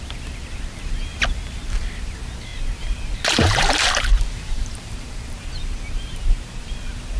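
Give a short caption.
Open-water ambience from a bass boat: a steady low wind rumble with water lapping at the hull and faint birds chirping.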